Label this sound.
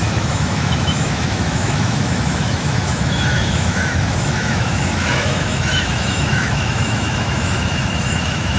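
ambience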